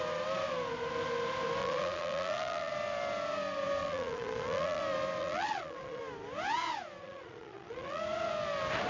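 Walkera F210 racing quadcopter's motors and propellers whining, the pitch rising and falling with the throttle, with two sharp upward sweeps from quick throttle punches past the middle and a brief lower, quieter stretch after them.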